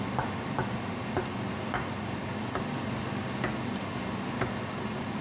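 Wooden spatula knocking against the side of a non-stick frying pan as the edges of a cooking omelette are pushed toward the middle: irregular light taps about once a second, the loudest about one and a half seconds in, over a steady low hum.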